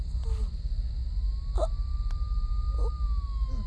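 Three short, pained gasps from an injured person lying on the road, over a steady high chirring of crickets and a low rumble. From about a second in, a faint long tone slowly rises and then falls, like a distant siren.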